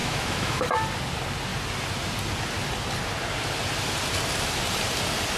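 Steady wind noise on the microphone, with one short metallic clink about a second in.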